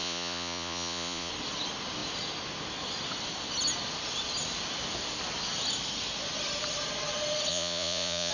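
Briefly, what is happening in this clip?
Sydney Trains double-deck electric suburban train running past a station platform.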